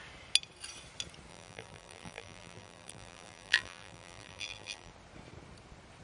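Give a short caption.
Wood fire crackling with scattered sharp pops under a hanging metal camp kettle, and metallic clinks from the kettle and its wire bail handle in a few clusters.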